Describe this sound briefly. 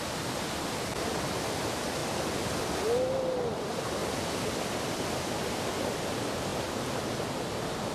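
Waterfall pouring steadily, a constant even wash of water noise.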